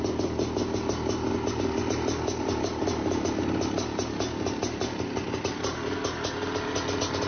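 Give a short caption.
Honda CR500 single-cylinder two-stroke engine idling steadily, with a rapid, uneven crackle of exhaust pops.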